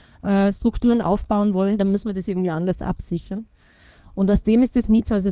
Innstraße, Innsbruck, Österreich - Speakers Corner: Elke Rauth Publisher of dérive.at
Innsbruck, Austria, 15 June 2018